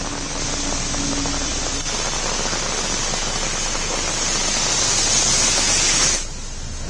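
Steady hiss of heavy rain falling on a wet road. It cuts off suddenly about six seconds in, leaving a fainter hiss.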